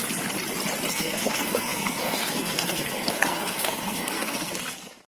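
Steady trickling of running water. It cuts off abruptly about five seconds in.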